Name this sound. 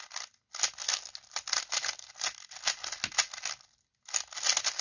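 puzzle cube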